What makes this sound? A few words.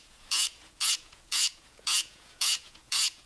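ratchet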